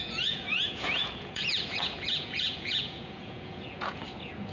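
Birds calling: a quick run of short, sweeping chirps, busiest in the first three seconds and thinning out after, over a faint steady hum.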